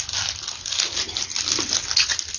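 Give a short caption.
Disposable plastic gloves crinkling as hands tear napa-cabbage kimchi apart, with wet tearing and some chewing.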